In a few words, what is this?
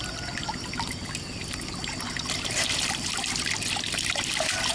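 water splashing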